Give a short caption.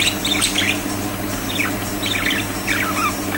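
Caged budgerigars chirping and warbling in quick, varied short notes.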